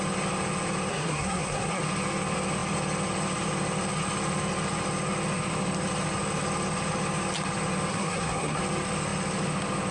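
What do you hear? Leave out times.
Diesel engine idling steadily, a constant even hum with a thin high whine over it, while it warms up after starting.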